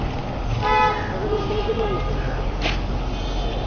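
A vehicle horn toots once, briefly, about a second in, over a steady low rumble of street traffic.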